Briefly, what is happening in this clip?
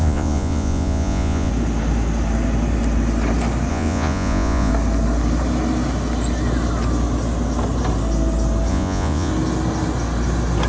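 JCB backhoe loader's diesel engine running steadily under hydraulic digging work.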